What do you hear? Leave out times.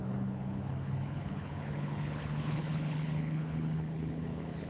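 A procession of cars, classic cars among them, driving past one after another, their engines pulling away.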